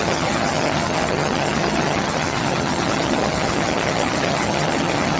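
Fast-flowing floodwater rushing past, a steady even noise that does not change.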